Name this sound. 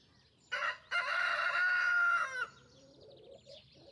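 rooster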